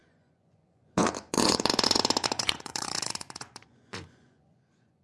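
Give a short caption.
A string of separate fart sounds. The first two are long and drawn out.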